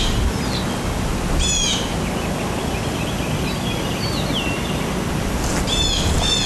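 Outdoor ambience with a bird calling: short chirps that sweep downward, once near the start, again about one and a half seconds in, and three in quick succession near the end, with a few fainter calls between. A faint steady low hum lies under it.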